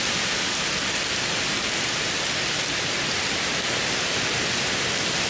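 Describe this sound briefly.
Heavy downpour of rain falling steadily, a dense even hiss.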